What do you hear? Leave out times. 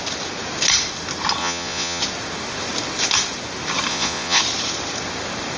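Pickaxe striking and chopping into dry soil at the base of a wild tamarind tree, hollowing out the ground beneath it to expose the roots.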